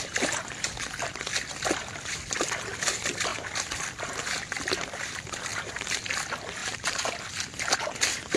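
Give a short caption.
A dog wading through shallow floodwater, the water sloshing and trickling around its legs with each step.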